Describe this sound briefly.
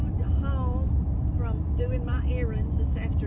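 Steady low rumble of a car driving at road speed, heard from inside the cabin, with a voice talking on and off over it.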